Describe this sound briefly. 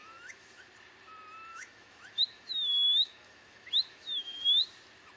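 Young rose-ringed parakeet whistling.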